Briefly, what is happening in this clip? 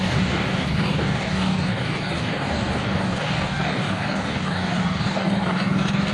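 Road traffic noise: vehicle engines running steadily, with a continuous low hum.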